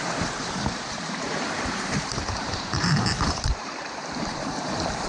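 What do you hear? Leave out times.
Shallow mountain stream running over stones, a steady rush. A few sharp knocks and handling bumps sound over it.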